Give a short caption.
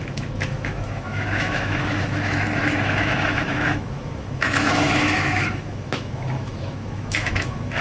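Plastic toy tricycle being worked by hand, its mechanism clicking and rattling.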